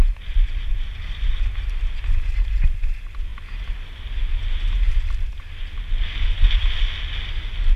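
Wind buffeting a helmet camera's microphone during a fast downhill mountain-bike descent, with a steady hiss of tyres rolling over a dirt trail. The hiss swells about two-thirds of the way through, and a few knocks from the bike over rough ground come near the end.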